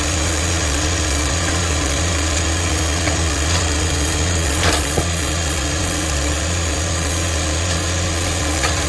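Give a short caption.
Diesel engine of a New Way rear-loader garbage truck running at raised revs with a steady whine while the packer works.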